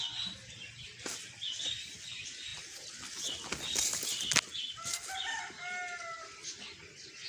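A rooster crowing once, a pitched call of about a second and a half starting about four and a half seconds in, over repeated short high chirps of small birds and a few sharp knocks.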